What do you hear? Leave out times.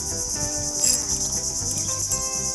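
Dense insect chorus: a steady, high-pitched pulsing drone.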